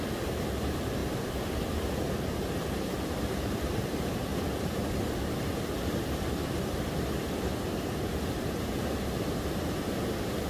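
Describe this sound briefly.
Small waterfall in a rocky forest stream pouring into a pool, a steady, unbroken rush of water.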